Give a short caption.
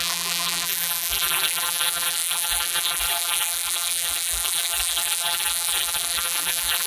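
Electric angle grinder grinding the edge of a steel knife blade, running continuously with a high whine that wavers in pitch as the disc is pressed on and eased off.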